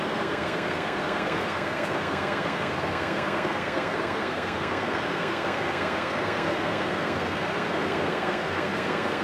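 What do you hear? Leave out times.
Steady, unbroken rushing noise of the room's background, even in level throughout, with no speech.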